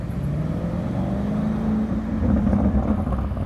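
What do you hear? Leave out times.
Lamborghini Urus twin-turbo V8 accelerating away through a turn.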